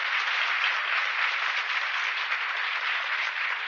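Audience applauding steadily, a dense even clapping from a large crowd on an old speech recording.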